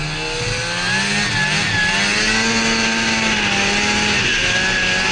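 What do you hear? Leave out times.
Snowmobile engine heard from the rider's seat.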